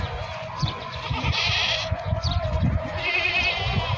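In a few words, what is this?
goat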